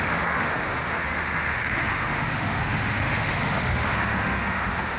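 Steady outdoor background noise: a low rumble with a hiss over it, and no clear woodpecker tapping standing out.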